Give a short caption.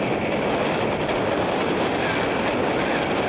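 Steady rush of wind on a helmet-mounted camera's microphone, mixed with bicycle tyres rolling on asphalt.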